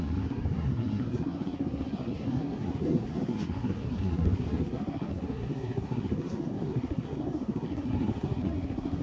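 ATV engine running steadily: an even low rumble.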